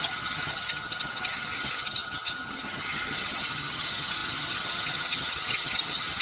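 Water pouring steadily over the metal lid and control panel of a gas grill, splashing and running off in sheets onto the ground below.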